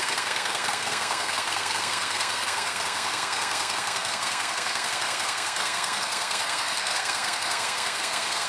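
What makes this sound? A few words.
motorcycle engine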